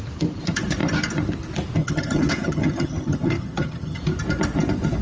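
Small wooden-handled hand roller pressing a foil-faced rubber sound-deadener sheet down onto a cymbal: a quiet run of irregular light clicks and ticks.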